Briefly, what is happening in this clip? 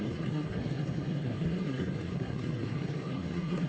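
Cabin noise of an Embraer 190 climbing out after takeoff: its two General Electric CF34-10E turbofans and the rushing airflow make a loud, steady low rumble, with a faint steady whine above it.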